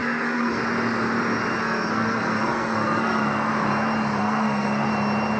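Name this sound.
tractor engine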